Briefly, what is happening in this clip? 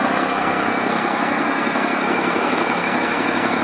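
Farm tractor's diesel engine running steadily as it ploughs a field, a loud, even, fast clatter.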